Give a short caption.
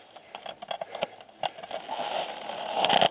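Footsteps crunching on a gravel road with hard breathing.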